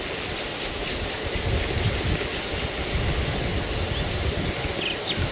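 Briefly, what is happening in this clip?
Wind buffeting the microphone in gusts.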